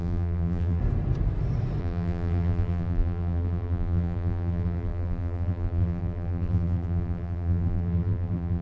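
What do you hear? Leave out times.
Car interior while driving: a steady low rumble of engine and road noise.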